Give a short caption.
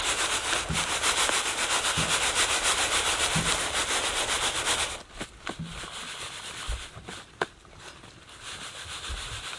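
Coarsely ground roasted wheat rustling and hissing as it is shaken in a bamboo winnowing basket (chhaj), sifting out the coarse pieces and husks.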